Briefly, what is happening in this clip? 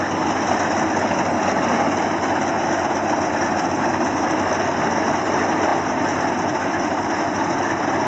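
Yanmar AW82V rice combine harvester running steadily as it cuts through standing rice. It grows louder as it approaches.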